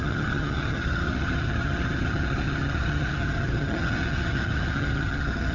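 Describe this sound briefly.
Dirt bike engines idling together, a steady running note with a fast even pulse, with a few small knocks.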